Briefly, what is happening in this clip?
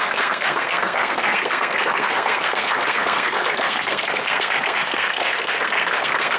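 A small group of people applauding.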